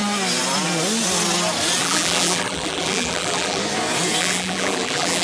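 Several 85cc two-stroke motocross bike engines revving on the track, their pitch rising and falling as the riders work the throttle.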